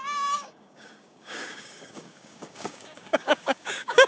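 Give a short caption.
A toddler crying.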